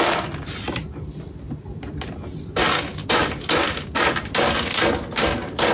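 A calico cat scratching and raking pellet cat litter with its paws. There are three scrapes, a pause of over a second, then a quick run of about eight more.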